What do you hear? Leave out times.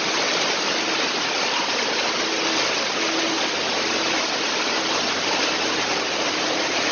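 Heavy downpour mixed with small hail falling on the street and rooftops, a steady loud hiss.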